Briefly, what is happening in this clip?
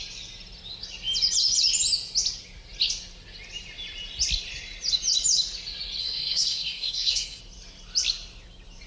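Woodland birds singing in a continuous chorus.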